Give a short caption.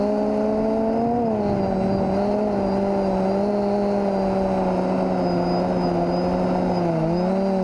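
Quadcopter's SunnySky 2216 brushless motors spinning 9x5 props in flight, a steady whining hum over radio hiss.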